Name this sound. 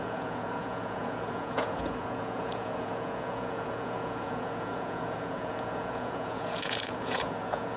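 slime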